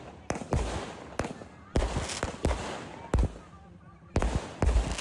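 A 49-shot firework cake firing: about a dozen sharp bangs at irregular intervals, roughly every half second, as shells launch and burst, each bang trailed by a short fading hiss.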